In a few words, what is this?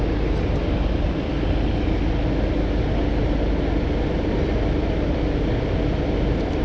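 traffic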